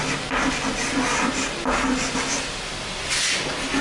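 Chalk writing on a chalkboard: soft scratching strokes with a few sharp taps as the chalk meets the board.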